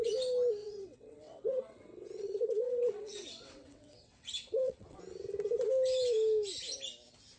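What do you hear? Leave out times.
Male ringneck dove (puter) cooing.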